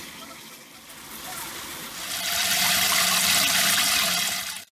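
Running water pouring and splashing over a whole fish in a metal mesh strainer as it is rinsed. The water starts faint, turns to a steady loud splashing about two seconds in, and cuts off abruptly near the end.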